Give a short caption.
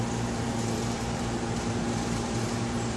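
Steady machine hum with an even hiss over it, unchanging throughout.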